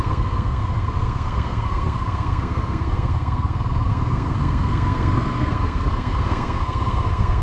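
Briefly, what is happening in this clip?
Small-displacement motorcycle engine running steadily, with no clear revving.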